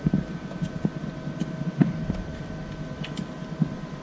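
Light clicks and taps of plastic and metal parts as the brush holder and carbon brushes are pressed into a WPS 253 alternator by hand, the sharpest knock about two seconds in.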